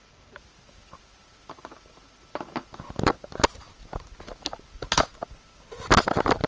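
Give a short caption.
Handling noise: an irregular run of sharp knocks, clicks and rubs as the phone is picked up and knocks against a clear plastic tub.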